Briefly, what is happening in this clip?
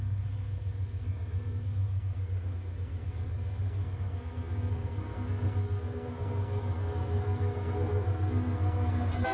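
Rumo diesel-electric freight locomotives passing close by, their engines running with a heavy low drone.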